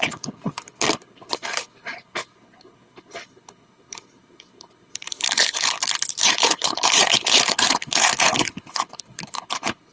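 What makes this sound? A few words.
card pack wrapper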